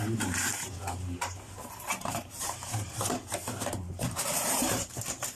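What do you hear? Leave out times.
Corrugated cardboard box being pulled and torn open by hand: flaps rustling and scraping, with scattered knocks and crackles.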